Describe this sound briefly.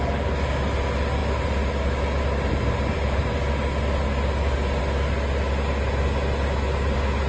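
Diesel engine of a 1999 Claas 516 telehandler running.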